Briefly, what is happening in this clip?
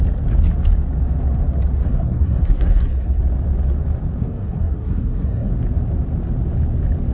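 Ford F-250 pickup driving at steady road speed, heard from inside the cab: a continuous deep rumble of engine and tyre noise.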